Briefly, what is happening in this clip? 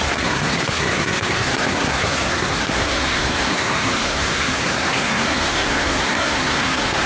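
Heavy typhoon rain pouring steadily onto a wet paved street, a dense, even hiss of drops.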